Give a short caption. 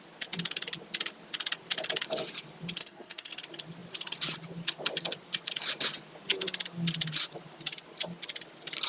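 A felting needle stabbing again and again into wool on a foam mat: a long run of faint, quick, scratchy pokes with short pauses between runs.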